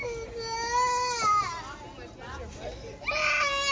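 A little girl crying angrily in two long wails, the first over the first second and a half and the second near the end: an upset, cross tantrum cry.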